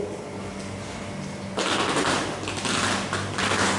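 A man biting into and chewing food close to the microphone: a few short crackly crunching sounds starting about two seconds in, over a low steady hum.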